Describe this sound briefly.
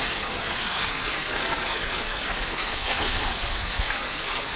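Water trickling and lapping around a kayak on a slow river, with insects keeping up a steady high-pitched drone and a low rumble underneath.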